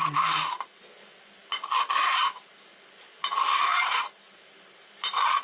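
Rim of a silver cup being filed flat against a hand file: four filing strokes, each under a second, with short pauses between.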